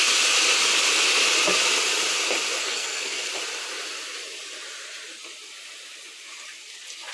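Water poured into a hot pot of rice toasted with angel-hair noodles, hissing and sizzling loudly at first and then dying away over several seconds. A few faint clinks come near the end.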